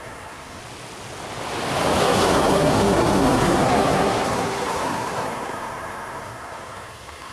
豐原里, Taitung City - Waves
Waves, Very hot weather
Zoom H2n MS+XY